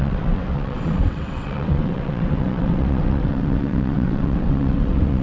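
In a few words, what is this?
mechanical rumble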